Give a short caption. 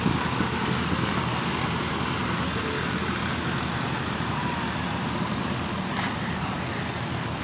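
A steady low engine drone with outdoor background noise.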